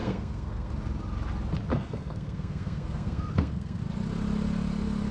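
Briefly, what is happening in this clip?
Light truck's engine idling steadily, with scattered knocks and clatters of plastic basins and crates being set down on a table.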